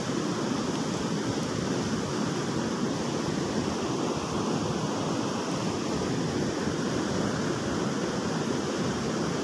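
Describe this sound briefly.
Fast-flowing river water rushing steadily.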